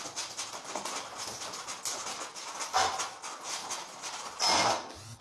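Scuffling and knocking, with two loud bangs about three seconds and about four and a half seconds in, then it cuts off.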